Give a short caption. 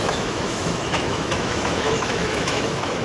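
Narrow-gauge wooden passenger carriages of the Puffing Billy steam railway rolling past over a timber trestle bridge: a steady rumble of wheels on rail with irregular clicks from the rail joints.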